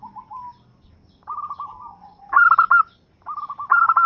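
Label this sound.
zebra dove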